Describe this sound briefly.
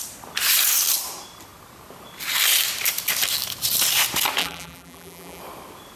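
Old photographic prints and cards being handled and shuffled, sliding and scraping over one another in about six separate dry rustles.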